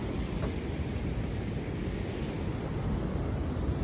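Fast-flowing mountain river rushing over boulders below a footbridge, a steady roar of white water.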